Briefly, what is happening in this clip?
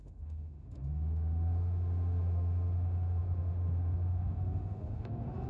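Straight-piped BMW E93 M3's S65 V8 heard from inside the open cabin: a loud, deep drone that eases off briefly.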